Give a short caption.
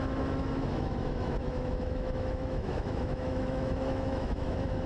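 Sportbike engine running at road speed under heavy wind rush on the camera microphone.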